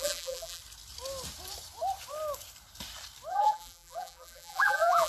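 Many short animal calls, each rising and falling in pitch, overlapping one another and growing busier and louder near the end.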